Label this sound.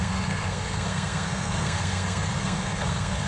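combine harvester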